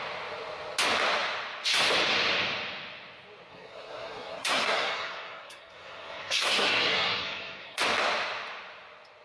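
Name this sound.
pistol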